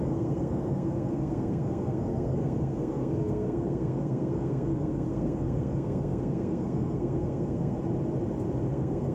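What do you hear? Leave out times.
Steady roar inside an airliner cabin: jet engine and airflow noise, low and even, with a faint steady hum.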